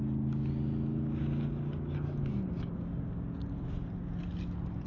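A vehicle engine droning steadily, its pitch dropping about halfway through.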